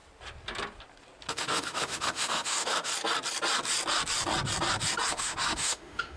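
Flaking paint being scraped off a boat hull by hand: quick back-and-forth strokes, about five a second. The strokes start about one and a half seconds in and stop suddenly near the end.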